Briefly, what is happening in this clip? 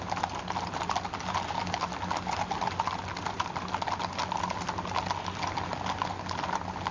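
Many horses walking on an asphalt road, their hooves clip-clopping in a continuous, uneven patter over a steady low hum.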